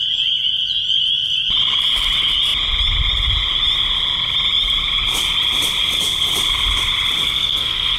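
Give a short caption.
A loud, dense chorus of frogs calling continuously at a pond, mostly high and shrill.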